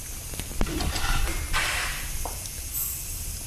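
A single sharp click about half a second in, then light handling noises. Near the end a faint high hiss of gas begins as the test rig is opened to energize the regulator.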